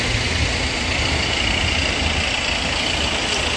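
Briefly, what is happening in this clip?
Outdoor park ambience heard while walking: a steady low rumble with a faint high hiss above it.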